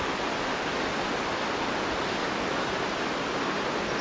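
Gray Wolf River's flowing water rushing steadily, an even hiss with no breaks.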